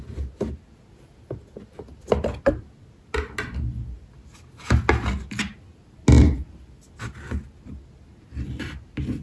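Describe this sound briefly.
Plastic microwave egg poacher being handled: its lid and base knock and rub in irregular thunks with short quiet gaps.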